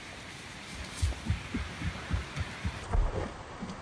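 Bare feet running on soft sand: dull low thumps about three or four a second, starting about a second in and growing louder as the runner comes closer.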